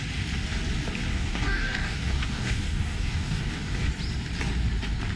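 Outdoor walking ambience: footsteps with scattered crunching clicks over a steady low rumble, and faint distant voices.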